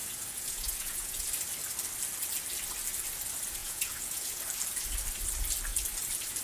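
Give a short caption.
Heavy rain falling steadily, a dense hiss with scattered individual drop ticks.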